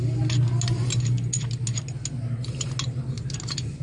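Light, irregular clicks and taps of hand tools on metal while a fastener on a clutch master cylinder is worked loose, over a steady low hum.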